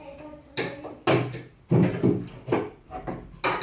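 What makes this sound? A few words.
furniture panels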